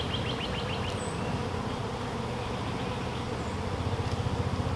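A package of honeybees buzzing steadily as they fly around their newly installed hive. A rapid run of high chirps sounds during the first second.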